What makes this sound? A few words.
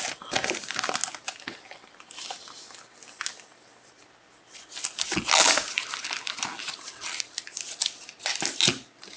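plastic packaging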